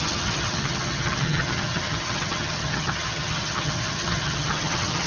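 Steady hiss of cooking on a gas hob: minced meat and onion frying in a wok while a saucepan of orzo boils hard and foams. A dull knock sounds about one and a half seconds in.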